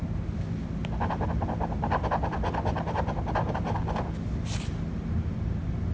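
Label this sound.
scratch-off ticket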